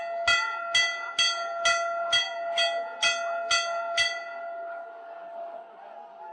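A bell struck over and over, about two strokes a second, nine strokes in all, then left to ring out and fade; the murmur of a large crowd lies faintly beneath.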